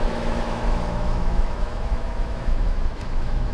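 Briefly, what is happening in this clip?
A motoring catamaran's engine running steadily under way, with wind buffeting the microphone and water rushing past the hull.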